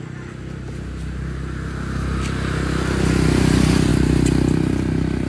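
A motor vehicle's engine passing close by, growing louder to a peak about three and a half seconds in, then fading. A sharp click comes just at the start.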